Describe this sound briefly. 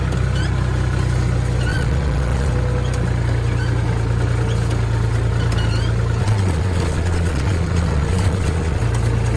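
Univerzal 445 tractor's diesel engine running steadily under way, heard from the cab.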